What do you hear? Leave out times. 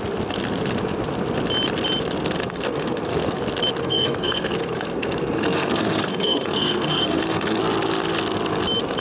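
Engine of the vehicle carrying the drive recorder running in city traffic, its pitch rising and falling with speed, under steady road and wind noise.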